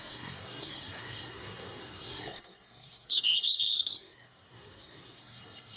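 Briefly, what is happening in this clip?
Birds chirping: scattered short high calls over a faint outdoor hiss.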